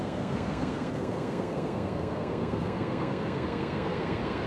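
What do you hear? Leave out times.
Steady rushing of moving water, changing abruptly in tone and level several times.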